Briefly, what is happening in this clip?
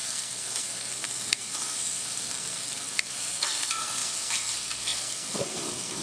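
Beef sizzling on a hot grill, a steady frying hiss with scattered sharp clicks.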